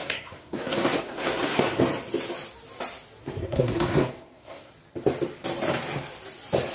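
Frozen groceries being shuffled and packed into a full freezer compartment: cardboard boxes and plastic tubs sliding, scraping and knocking against each other and the freezer shelf in an irregular run of rustles and knocks.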